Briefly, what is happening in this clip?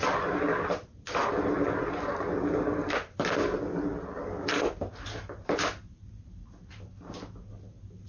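A Siamese cat scratching the corrugated cardboard pad of a Turbo Scratcher toy.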